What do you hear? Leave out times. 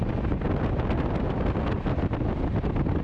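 Shane Punjab Express train running at speed: a steady rail rumble with scattered sharp clicks, and wind buffeting the microphone.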